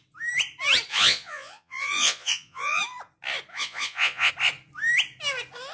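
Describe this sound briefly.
Indian ringneck parakeet calling: quick runs of short, high-pitched notes and squawks, many gliding up or down in pitch, broken by a few brief silences.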